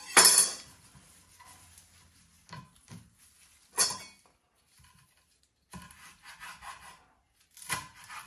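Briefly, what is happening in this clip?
Kitchen knife cutting celery leaves on a wooden cutting board: about eight separate, unevenly spaced knocks of the blade on the board, with soft rustling of the leaves between.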